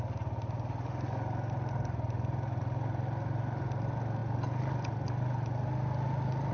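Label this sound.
motorcycle engine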